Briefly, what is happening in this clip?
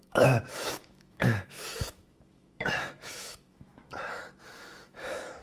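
A man gasping for breath after gulping down a glass of wine: a series of about ten loud, breathy gasps and exhales, mostly in pairs.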